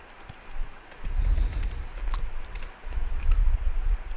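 Computer keyboard typing, heard as scattered, irregular key clicks over a low rumble.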